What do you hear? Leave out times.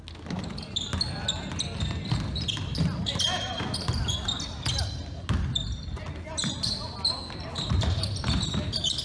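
Basketball game in a gym: the ball bouncing on the hardwood floor in repeated sharp knocks, with short high squeaks of sneakers on the court, under players' and spectators' shouts in the echoing hall.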